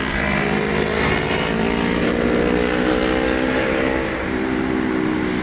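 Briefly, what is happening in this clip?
MAN tractor-trailer's diesel engine pulling away and driving past close by.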